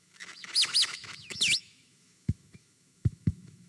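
Bird-like high-pitched chirps, rapid squeals sweeping up and down, lasting a little over a second, then three dull knocks in the second half.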